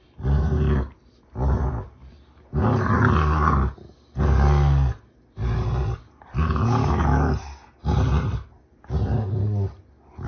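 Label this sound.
dog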